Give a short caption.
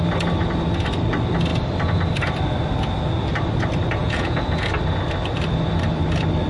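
Irregular metallic clicks and taps of hand tools at work on a Kubota SVL75's track tensioner, which is being loosened to free the thrown track, over a steady low hum.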